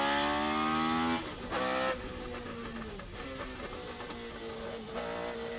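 Tyrrell P34's Cosworth DFV V8 heard from the cockpit at speed. A gear change comes right at the start, then the revs climb steeply for about a second and a half. After another quick gear change, the engine settles into a lower, steadier note that is a little quieter.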